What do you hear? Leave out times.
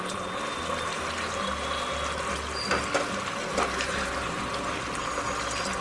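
Thick chili gravy bubbling and sizzling in a non-stick frying pan as fried paneer cubes are stirred through it with a silicone spatula. The spatula gives a few sharp scrapes and taps against the pan.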